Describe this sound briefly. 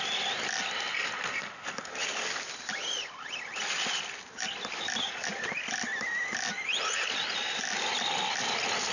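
Arrma Senton 3S BLX radio-controlled short course truck driving over rough, wet dirt: its brushless motor whines, rising and falling in pitch again and again as the throttle is worked, with scattered clicks and knocks from the truck over the rough ground.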